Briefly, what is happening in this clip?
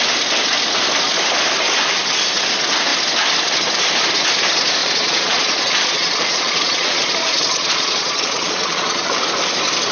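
Passenger train coaches rolling on the track: a steady clickety-clack of wheels over the rail joints, with a faint wheel squeal in the later part as the train takes the curves.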